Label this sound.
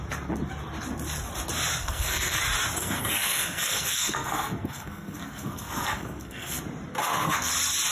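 plastering trowel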